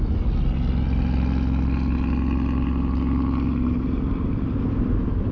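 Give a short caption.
Road traffic crossing a highway bridge: a steady low rumble.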